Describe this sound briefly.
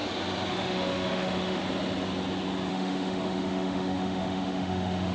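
Kubota crawler combine harvester's diesel engine running steadily as the machine drives along a dirt track, getting louder as it passes close by.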